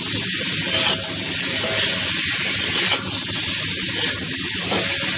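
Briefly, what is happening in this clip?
Metal spatula scraping and stirring chicken, apple and tomato pieces in a wok over a steady sizzle, with a few louder scrapes standing out.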